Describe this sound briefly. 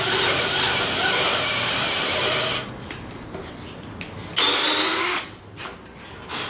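Bosch GSB 18V-EC brushless cordless drill boring a 7/8-inch hole in a wooden beam with an auger bit, still turning on a battery down to its last bar.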